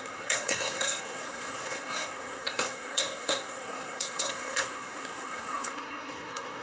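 Steel ladle stirring watery egg-and-potato curry in a pressure cooker pot, clinking and scraping against the pot's metal sides in a string of irregular knocks that stop about four and a half seconds in. A steady low hum runs underneath.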